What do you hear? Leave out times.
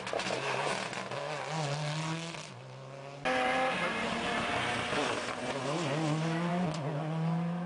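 Two rally cars passing one after the other at full speed, engines revving hard, with the pitch climbing and dropping as they change gear.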